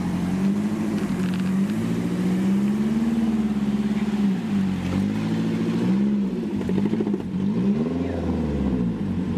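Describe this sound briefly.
Engine of a lifted short-wheelbase 4x4 off-roader revving up and down repeatedly under load as it climbs from grass onto a gravel bank.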